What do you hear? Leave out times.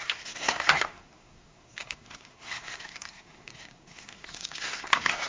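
Paper instruction sheets being unfolded and handled, crinkling in two spells.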